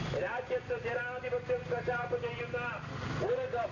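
A man's voice speaking continuously over a low, steady hum.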